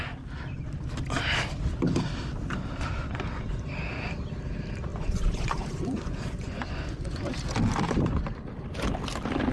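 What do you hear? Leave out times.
Crabbing from a small aluminum boat on a trotline: a steady low rumble runs under scattered knocks and clatter as crabs are scooped with a dip net and dropped into a plastic tub.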